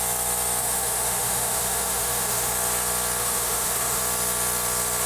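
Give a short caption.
Air gun blowing steadily, a hum with a hiss over it, as air is pushed across wet acrylic paint on a canvas.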